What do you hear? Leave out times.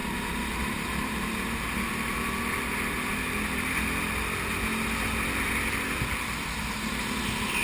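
Onboard sound of an indoor rental kart racing, its small engine note rising and falling with the throttle through the corners, over a heavy low rumble.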